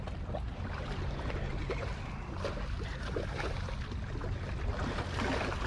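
Steady low motor hum over a hiss of wind and water, with a few faint taps.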